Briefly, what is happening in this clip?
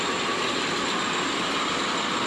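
Sound decoders in two N scale Class 50 model diesel locomotives playing diesel engine running sounds through their small speakers: a steady engine drone with a constant high whine.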